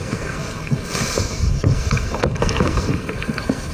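Scattered sharp clicks and knocks from handling a spinning rod and reel in a kayak while fighting a hooked fish, over a steady hiss of wind on the microphone.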